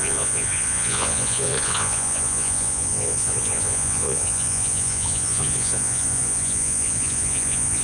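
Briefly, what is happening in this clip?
A steady, high-pitched chorus of insects.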